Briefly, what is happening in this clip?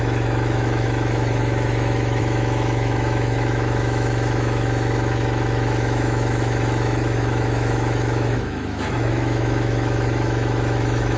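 Petrol pressure-washer engine running steadily under load while high-pressure water is jetted over the roof tiles.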